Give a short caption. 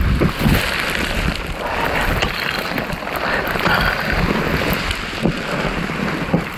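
Ice-climbing tools striking frozen ice.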